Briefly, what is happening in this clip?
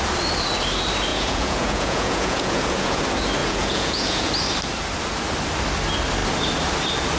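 Outdoor streamside ambience: a steady rushing from a shallow stream.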